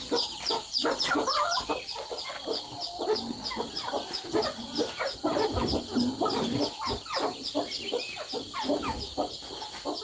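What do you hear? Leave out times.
Chickens clucking.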